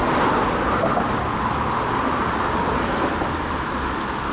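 Road traffic noise from cars going by on the road alongside, one passing louder in the first second and a half. Two short taps about a second in.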